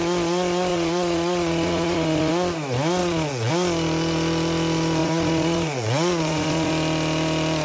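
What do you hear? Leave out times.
Stihl MS 462 two-stroke chainsaw with a 25-inch bar running in a lengthwise rip cut through a dry Manchurian walnut log, the saw's own weight feeding the chain down into the wood.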